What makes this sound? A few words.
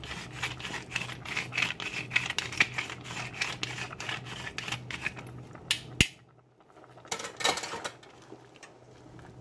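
pepper mill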